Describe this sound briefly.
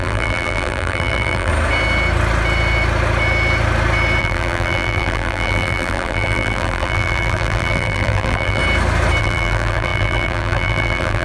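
A heavy vehicle engine running steadily with a low, loud rumble.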